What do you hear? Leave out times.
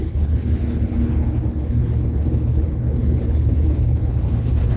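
A small engine running steadily, a continuous low hum with a faint pitched drone above it.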